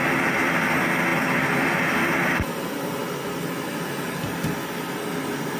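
PT-1 pressurised petrol stove burning under a silent burner bell and flame spreader from a Shmel stove: a steady, even hiss of the flame instead of the usual roar. About two and a half seconds in, a click and the hiss drops abruptly to a quieter level.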